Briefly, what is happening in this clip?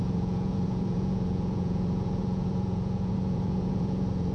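Cessna 150's four-cylinder Continental O-200 engine and two-blade propeller droning steadily at an unchanging power setting in flight, heard from inside the cockpit.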